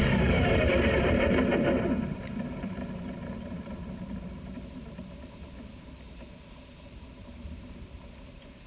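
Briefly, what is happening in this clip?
Traxxas Slash electric RC truck running over grit-covered asphalt.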